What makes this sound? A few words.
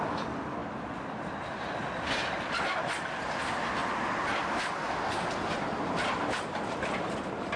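tram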